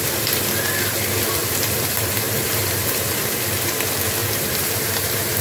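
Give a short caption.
Aloo qeema (minced meat and potato curry) sizzling and bubbling steadily in a pot, its oil separated and risen to the top, the sign that the curry is cooked through. A steady low hum runs beneath it.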